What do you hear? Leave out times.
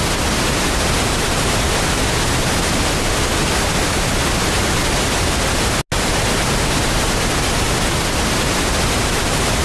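Pink noise test signal for checking stereo speakers: a steady, even hiss, moved between the left and right channels.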